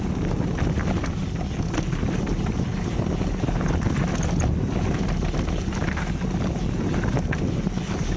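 Mountain bike rolling fast down a dry dirt trail: a steady rumble of wind buffeting the microphone and tyres on dirt, with scattered small clicks and rattles from gravel and the bike.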